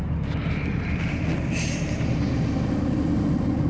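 Steady low engine and road rumble heard from inside the cab of a moving tow truck.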